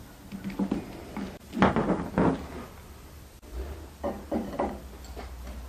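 Scattered clunks and knocks of metal rigging hardware and an orange engine hoist being handled. About three and a half seconds in comes a quick run of three knocks, as the hoist's hydraulic jack is worked.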